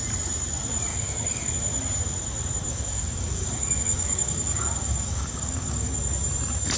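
Steady high-pitched insect drone over a low rumble, with a few faint short chirps and a single click near the end.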